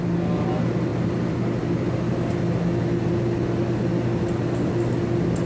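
Steady hum of a TEMU2000 Puyuma electric multiple unit standing at the platform, its onboard equipment running with a few constant low tones. A few faint clicks come near the end.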